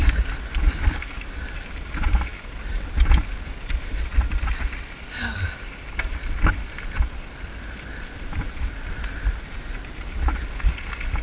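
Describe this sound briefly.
Mountain bike rolling fast over a rocky dirt trail: wind rumbling on the helmet camera's microphone, with frequent rattles and knocks from the bike as it goes over stones.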